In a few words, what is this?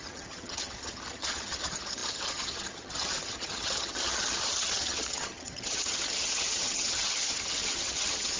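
plastic packaging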